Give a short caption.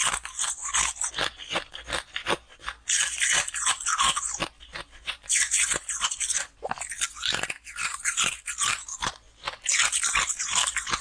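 Close-up crunching and chewing of frosty white ice chunks, crisp crunches following one another rapidly.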